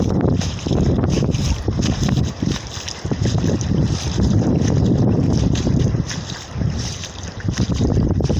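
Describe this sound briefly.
Strong, gusty wind buffeting the phone's microphone, surging and falling.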